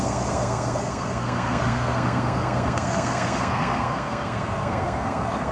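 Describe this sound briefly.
Steady outdoor rumble of distant vehicle traffic.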